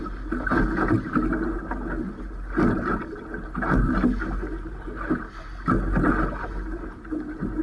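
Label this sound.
boat hull waves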